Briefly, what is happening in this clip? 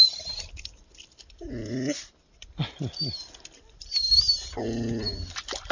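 Australian shepherd whining in several short high-pitched, wavering bouts, with a few lower whimpers between them.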